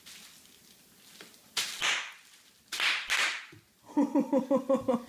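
Bubble wrap popping under a toddler's feet: several sharp pops, the loudest in a cluster about one and a half to three seconds in. Near the end comes a quick rhythmic run of the toddler's voice, about seven short pulses a second.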